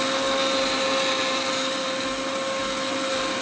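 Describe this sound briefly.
Electric mixer grinder running at full speed, grinding masala, with a steady high whine over its motor noise.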